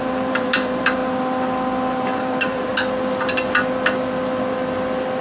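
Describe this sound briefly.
Steady electrical hum with scattered sharp clicks and taps from handling the clamped steel parts.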